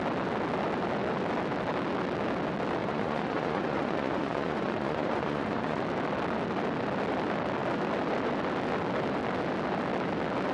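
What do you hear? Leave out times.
Steady drone of a Mooney M20C's four-cylinder piston engine and propeller in level flight, mixed with a rush of wind on the microphone. The level stays constant throughout.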